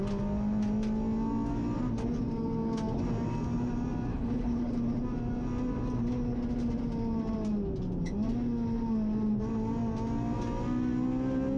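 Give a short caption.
Rally car engine heard from inside the cockpit, running hard at high revs with a steady, slowly climbing note.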